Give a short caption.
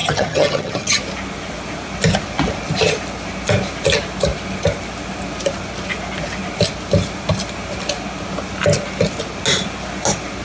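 Metal fork clinking and tapping against a stainless steel bowl in irregular light ticks while stirring a wet, mushy food mix.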